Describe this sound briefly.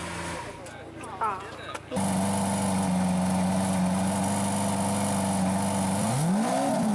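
Lamborghini Aventador V12 engines idling and being blipped.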